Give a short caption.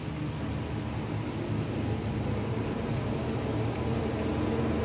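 A vehicle engine running, low and steady, growing gradually louder.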